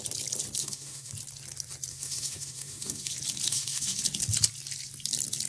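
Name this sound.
pouring liquid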